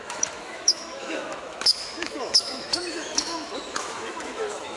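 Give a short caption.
Badminton hall sounds: many short, sharp racket-on-shuttlecock hits and brief high squeaks of court shoes on the sports floor, ringing in a large hall, with voices in the background.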